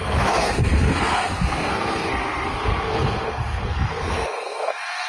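Bike tyres rolling and carving on an asphalt pump track, a steady noisy rumble; the low rumble cuts off suddenly about four and a half seconds in.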